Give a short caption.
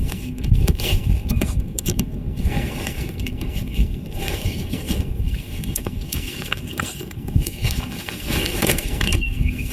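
Metal tent poles and fittings clicking and rattling as a stretcher-bed swag is put up, with footsteps on dry grass, over a low rumble.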